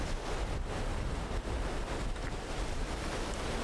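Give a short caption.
Surf breaking against the jetty's rocks.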